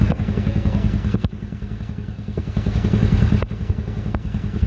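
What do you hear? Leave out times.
Honda XR250 Tornado's freshly rebuilt single-cylinder four-stroke engine running, revved up now and then, on what is its first start after the rebuild.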